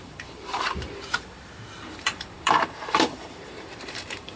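Light clicks and knocks of a new letterbox's parts being handled, including its telescopic sleeve; about half a dozen scattered clicks, with two sharp knocks about three seconds in the loudest.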